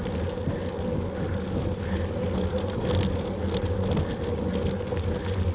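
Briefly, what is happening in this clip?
Mountain bike riding fast over a dirt trail, picked up by an action camera on the bike: a steady rumble of tyres and wind on the microphone, with scattered clicks and rattles from the bike over the rough ground.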